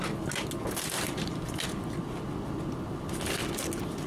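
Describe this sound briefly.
Thin plastic treat bags crinkling and rustling as they are handled and filled with small party favours, with scattered light clicks and taps from the plastic toys and pencils going in.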